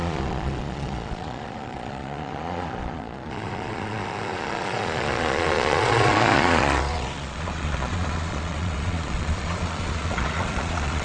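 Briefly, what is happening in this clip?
A paramotor's engine and propeller droning overhead, its pitch rising and falling as it passes.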